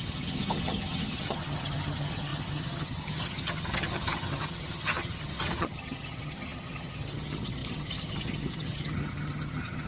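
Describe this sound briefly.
A small turmeric-coated fish sizzling loudly as it goes into hot oil in an iron wok.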